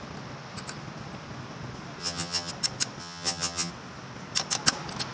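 Quick clusters of light, sharp metallic clicks from a small pick tool working at the transmission's front oil-pump input-shaft seal, over a steady low hum.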